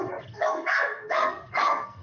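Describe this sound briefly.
Dog barking in a shelter kennel.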